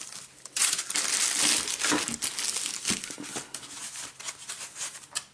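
Clear plastic film wrapped around a laptop crinkling in irregular bursts as the laptop is handled and the foam packing pieces are moved aside.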